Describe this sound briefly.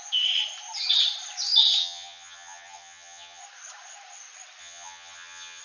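Parrots calling.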